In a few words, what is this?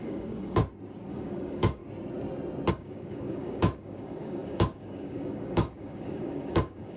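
sledgehammer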